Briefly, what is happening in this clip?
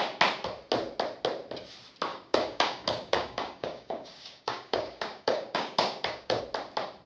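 Irish dance hornpipe steps danced slowly.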